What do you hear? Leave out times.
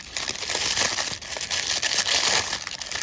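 Tissue paper crinkling steadily as hands unfold it from around a small charm, with the light rustle of a thin paper box being opened.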